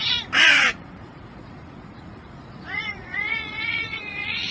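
A cat and a hooded crow calling back and forth. Two short loud calls come near the start, about half a second apart, then a longer wavering call runs from about two and a half seconds in.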